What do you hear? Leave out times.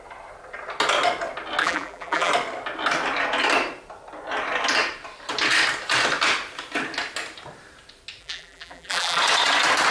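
Irregular clicking and clattering from a marble run built of Duplo blocks.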